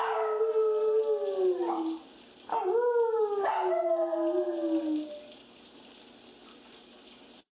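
Small shaggy dog howling: two long drawn-out howls, each sliding down in pitch as it ends. The second begins about two seconds in.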